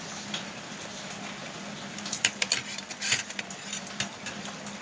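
Spoons and forks clinking and scraping against plastic plates while eating noodles, with a quick flurry of clinks about halfway through.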